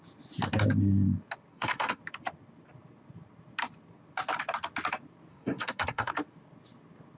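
Computer keyboard being typed on in several short bursts of keystrokes separated by pauses. A brief low hum runs under the first burst, about half a second in.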